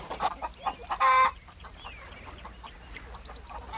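Domestic chickens clucking in short scattered calls, with one louder, held call about a second in.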